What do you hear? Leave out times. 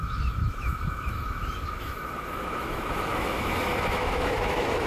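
A diesel multiple-unit express train passing through the station without stopping.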